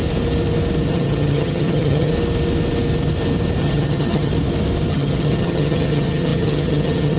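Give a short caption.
Helicopter cabin noise in steady cruise flight: a loud, even rumble of rotors and turbine engines, with steady whining tones over it.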